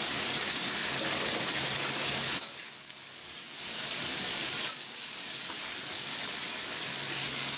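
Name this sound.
frying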